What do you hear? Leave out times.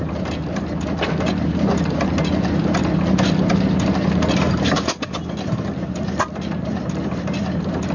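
Antique stationary gas engines running, with irregularly spaced sharp firing pops and clatter over a steady hum.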